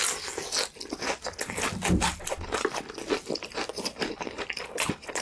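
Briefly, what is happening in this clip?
Close-up crunching and chewing of crispy fried chicken with a powdered shrimp-and-garlic-flake coating, as bites crack through the crust. Dense, irregular crackles run throughout.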